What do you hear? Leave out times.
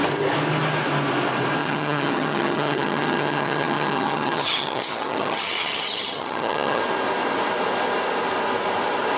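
Metal lathe running steadily under cutting, a drone with a fixed gear hum.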